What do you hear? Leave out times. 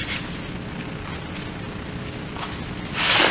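Sandpaper rubbed by hand along the edge of an MDF panel in short, repeated strokes, taking the fuzz off the freshly cut edge.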